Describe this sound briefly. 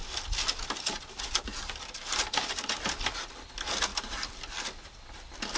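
Thin bamboo strips being woven by hand into a flat mat: a dense, irregular crackling and clicking as the strips are lifted, bent and pushed into place.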